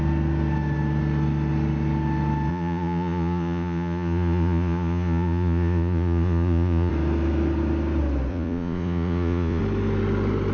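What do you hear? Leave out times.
The Yanmar 3TNV84 three-cylinder diesel of a John Deere 3225C reel mower runs steadily at working speed as the mower drives over grass.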